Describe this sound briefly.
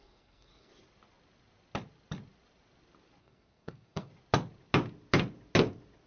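Wood chisel knocking into a wooden block clamped in a bench vise, breaking the wood apart to free glued coins. A scatter of knocks comes first, two more follow.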